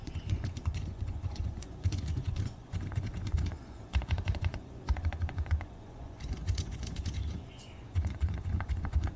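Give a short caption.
Fast typing on a Zouya GMK67 mechanical keyboard with Outemu Silent Toms silent tactile switches: a dense, continuous run of soft, deep keystrokes without sharp clicks.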